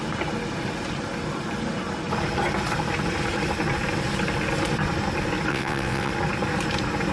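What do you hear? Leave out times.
Light knocks and rustles of bean sprouts being dropped into a pot and stirred with a wooden spoon over a steady low hiss.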